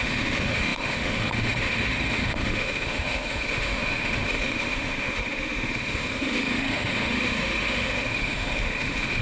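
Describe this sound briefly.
Dirt bike engine revving up and down under the rider's throttle, with frequent sharp knocks and rattles from the bike over the rough trail.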